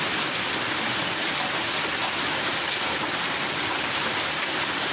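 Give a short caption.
Heavy hailstorm: hailstones falling hard on a corrugated roof and the ground, a dense, unbroken patter that stays steady throughout.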